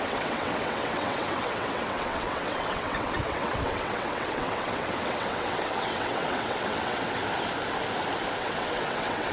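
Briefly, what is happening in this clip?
Creek water rushing over rapids, a steady, even rush.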